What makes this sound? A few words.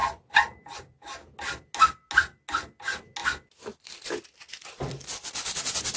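file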